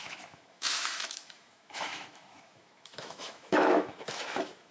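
Small cardboard boxes of hypodermic needles being picked up, moved and set down on a table: a few short rustling, scraping bursts, the loudest about four seconds in.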